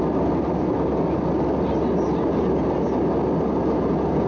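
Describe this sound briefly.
Steady cabin noise inside an Airbus A320 in cruise flight: an even rush of air and engine hum that does not change.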